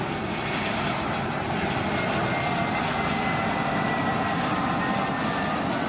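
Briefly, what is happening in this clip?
Twin-engine jet airliner landing, its jet engines a steady noise with a faint high whine that falls slowly in pitch.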